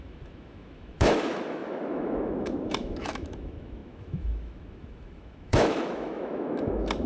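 Two gunshots about four and a half seconds apart, each followed by a long echo rolling away through the woods. A few sharp clicks come between and after the shots.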